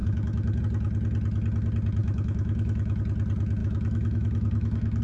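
A 1998 Honda Shadow 750's water-cooled V-twin engine idling steadily.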